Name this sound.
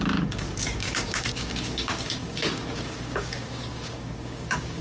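clicks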